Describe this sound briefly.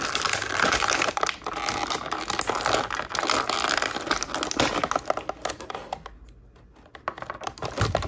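Toy blind-bag packaging crinkling and tearing as it is opened by hand: dense, irregular crackles.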